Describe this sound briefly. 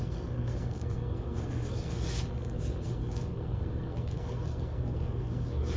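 Sterile gloves being pulled on and their paper wrapper handled: soft rustling.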